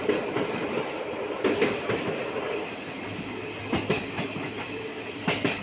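Train running, heard from inside the coach: a steady rumble of the wheels on the track, broken by sharp clacks over rail joints that come in close pairs a few times.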